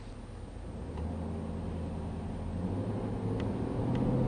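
2012 Dodge Durango R/T's 5.7-litre Hemi V8 pulling away from a stop under normal acceleration, heard from inside the cabin. The engine note grows steadily louder and edges up in pitch as the SUV gathers speed.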